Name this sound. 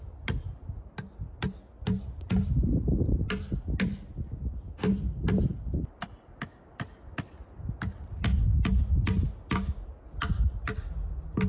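hammer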